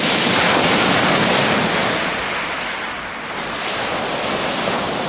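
Sea waves breaking on a pebble beach: a wave surges in and breaks in the first second, then the surf falls back to a steady, quieter wash.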